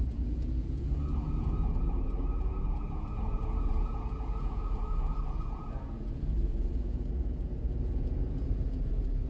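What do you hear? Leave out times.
Steady low engine and tyre rumble of a car driving in slow traffic, heard from inside the cabin.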